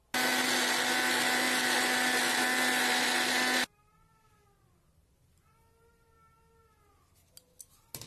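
Electric mixer grinder running at full speed for about three and a half seconds, grinding coriander leaves, garlic and chilli to a paste, then stopping abruptly. A cat then meows a few times, and a few sharp clicks and a knock follow near the end as the jar is handled.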